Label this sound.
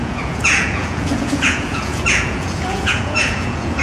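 bird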